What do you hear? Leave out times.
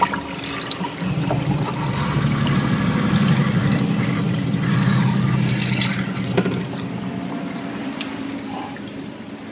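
Water streaming from the outlet of a newly fitted Samsung DA29-10105J-type external fridge water filter into a stainless steel sink drain, flushing excess carbon fines out of the new filter.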